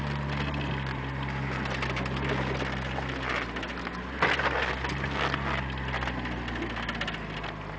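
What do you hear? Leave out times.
Jeep engine pulling steadily off-road, heard from inside the cab.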